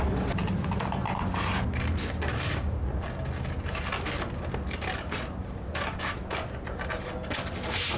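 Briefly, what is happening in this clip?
Scissors snipping through paper, with sheets rustling as they are handled.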